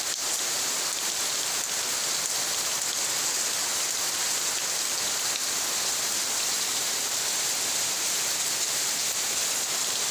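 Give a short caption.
Steady, even hiss with the character of heavy rain; no single sound stands out.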